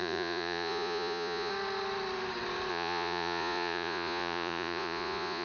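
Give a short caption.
Electric motor and propeller of a Minion FPV model plane, heard close-up from its onboard camera: a steady buzzing whine whose pitch rises and falls gently with throttle.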